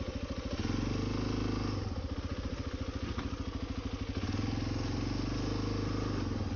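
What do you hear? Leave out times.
Suzuki Djebel 250XC's single-cylinder four-stroke engine running at low road speed, its note going up and down with the throttle.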